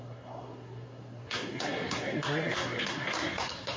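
Hand clapping in a quick, even rhythm of about five claps a second, starting about one and a half seconds in, with a voice talking over it.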